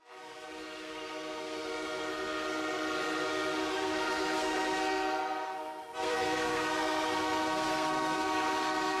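LA Galaxy goal horn: a long horn blast sounding a chord of several steady tones. It swells up from the start, dips briefly about six seconds in, then sounds again at full strength.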